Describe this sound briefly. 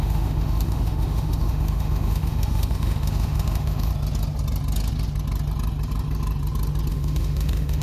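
Volkswagen Fusca (Beetle) air-cooled flat-four engine idling steadily, heard close to the open rear engine bay.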